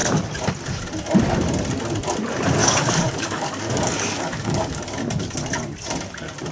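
Wind buffeting the microphone in an uneven low rumble, over the hiss of open sea water around a boat.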